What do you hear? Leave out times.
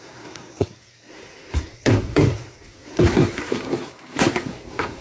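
Camper wall paneling and wooden framing being torn out by hand.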